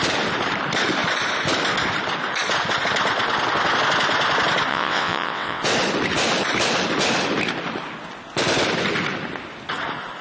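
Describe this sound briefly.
Rifle fired into the air in rapid automatic bursts.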